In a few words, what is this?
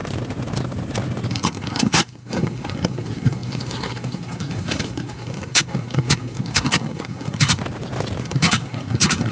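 hammer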